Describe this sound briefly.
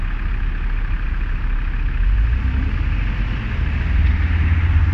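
Road traffic passing a junction: engine rumble and tyre noise from passing vehicles.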